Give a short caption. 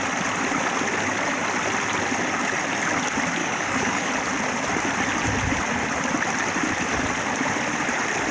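Shallow stream running steadily over a low rock ledge, a continuous rush and splash of water.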